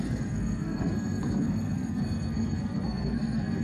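SNCB Siemens Desiro ML electric multiple unit moving slowly through the station, a steady low rumble with a faint high whine above it.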